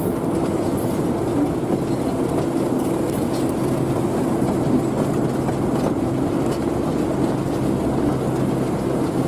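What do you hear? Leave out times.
Class 37 diesel locomotive's English Electric V12 engine working steadily under load as the train runs along, heard from an open window on the moving train, with the wheels clicking over the rail joints.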